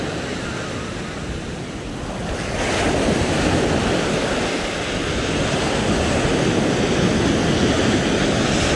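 Ocean surf breaking and washing up a sandy beach, with wind buffeting the microphone; the wash grows louder about two and a half seconds in as a wave runs up the sand.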